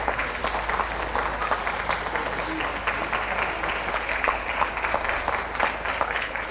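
Crowd applauding steadily, many hands clapping at once.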